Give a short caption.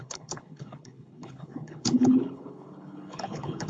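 Typing on a computer keyboard: faint, scattered key clicks.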